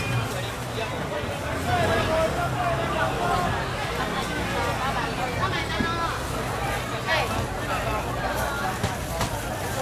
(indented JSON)
{
  "title": "Ln., Minxiang St., Zhonghe Dist., New Taipei City - In the Evening market",
  "date": "2012-01-21 18:05:00",
  "description": "In the Evening market\nZoom H4n",
  "latitude": "24.99",
  "longitude": "121.52",
  "altitude": "9",
  "timezone": "Asia/Taipei"
}